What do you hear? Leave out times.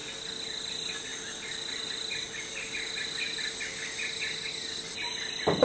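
A steady chorus of crickets and other insects, with several high chirps pulsing over and over.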